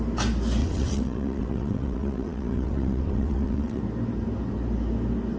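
Steady low mechanical hum, with three brief scratchy noises about half a second to a second in.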